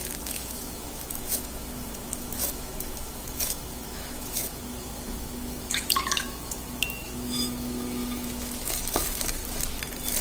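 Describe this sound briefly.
Wet hands folding and pressing sticky gluten-free sourdough dough in a glass mixing bowl: soft squelches and many small sticky clicks, with fingers now and then knocking against the glass.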